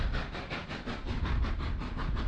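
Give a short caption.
Steam locomotive hauling a train.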